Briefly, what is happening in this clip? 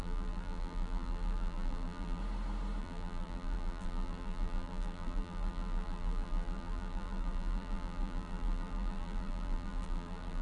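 Diesel engine of an articulated rock truck running steadily, heard from inside its cab.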